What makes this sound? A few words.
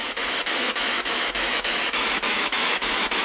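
spirit box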